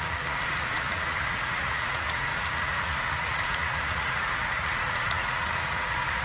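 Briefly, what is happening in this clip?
HO-scale diesel locomotives' LokSound decoders playing diesel engine sound through their small onboard speakers, a steady rumble with a constant whine on top, and scattered faint clicks.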